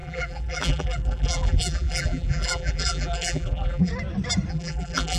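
Geese honking over and over, with two sharp cracks of a bat hitting a ball, one about a second in and one near the end.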